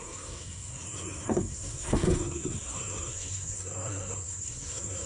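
A steady high insect trill, with a few dull knocks about one and a half and two seconds in.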